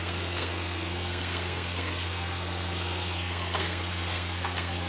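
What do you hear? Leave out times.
A steady low hum runs throughout, with occasional light clinks and taps of kitchen utensils.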